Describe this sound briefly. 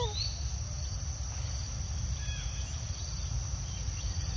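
Forest ambience.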